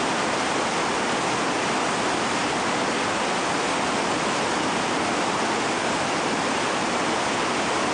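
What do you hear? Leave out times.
Loud, steady rush of whitewater rapids: river water pouring over and around boulders in heavy white water.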